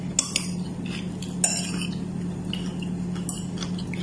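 A spoon clicking and scraping against a plate a few times while eating, with a steady low hum behind it.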